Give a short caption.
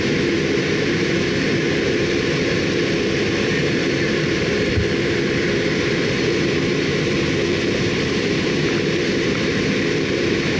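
Steady jet engine and airflow noise inside a Boeing 757 cabin during the climb after takeoff, with a steady droning tone running through it.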